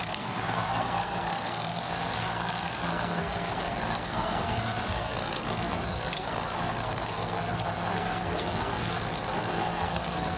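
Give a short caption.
Tractor diesel engines running steadily under the din of a large crowd.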